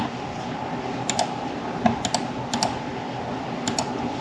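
Irregular clicks from a computer keyboard and mouse, roughly two a second, over a steady background hum.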